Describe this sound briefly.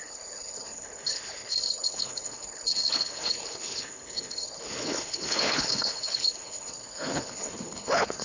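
Insects trilling.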